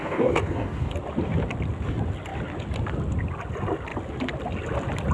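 Wind on the microphone and water moving around a small wooden boat, a steady low rumble with scattered light clicks and knocks.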